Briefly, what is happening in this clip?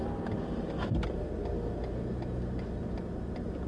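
A car engine idling, heard inside the cabin as a steady low hum.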